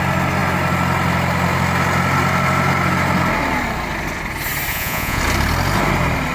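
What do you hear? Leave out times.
Wheel loader's diesel engine running while it pushes and grades soil.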